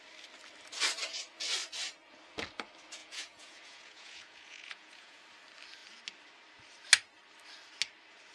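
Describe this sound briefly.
A bank of Kawasaki Z1000ST Mikuni carburetors worked by hand: the throttle linkage opening and snapping shut on its return spring, in scattered sharp metallic clicks with a few louder clattering bursts.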